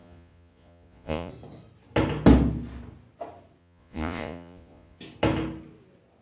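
A series of about seven sharp knocks and thuds on the work board, some in quick pairs, the loudest about two seconds in: bread dough being cut and portioned into pieces for weighing.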